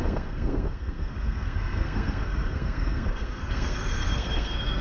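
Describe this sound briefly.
Ride noise on a Kaabo Mantis PRO electric scooter: a steady rumble of wind buffeting the microphone and road noise.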